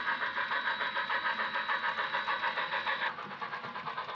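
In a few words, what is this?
model locomotive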